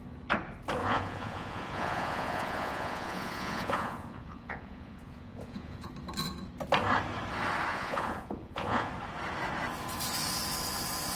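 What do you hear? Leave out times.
Hafco centre lathe at work threading a long high-tensile steel bolt: the machine runs with a steady whine, broken by metallic clinks and knocks.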